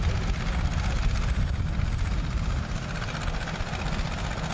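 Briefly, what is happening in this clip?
An old tractor and the pull-type combine it pulls, running steadily through standing wheat while harvesting.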